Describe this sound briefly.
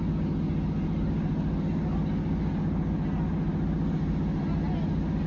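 Inside a moving Northern Class 150 diesel multiple unit: the steady drone of its underfloor diesel engine with running noise from the wheels on the track, unchanging throughout.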